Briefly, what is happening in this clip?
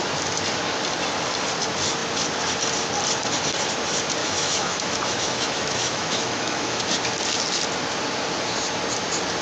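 Fountain pen nib scratching across paper in short, irregular strokes while writing capital letters; faint, over a steady hiss.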